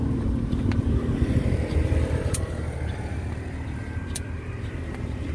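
Low, steady rumble of a motor vehicle engine running, with a metal scoop scraping through hot salt in a metal pan and two sharp clicks of the scoop a couple of seconds apart.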